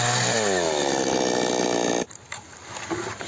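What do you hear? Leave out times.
Two-stroke gasoline chainsaw running at high revs while cutting lengthwise through a dry pine log. Its pitch dips and climbs back several times as the bar bites and is eased off.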